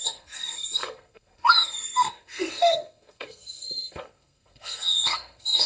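A dog whining: about seven short, high-pitched whimpers in a row, a few of them dipping lower in pitch about halfway through.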